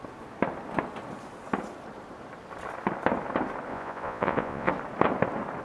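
Aerial firework shells bursting: an irregular series of a dozen or so sharp bangs, each with a short echoing tail, coming thicker and faster in the second half.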